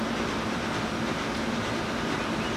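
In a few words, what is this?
machinery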